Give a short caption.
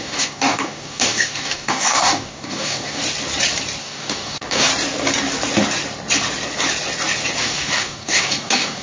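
Flat spatula scraping and knocking against a black wok, stirring a cornflour-and-soy-sauce gravy.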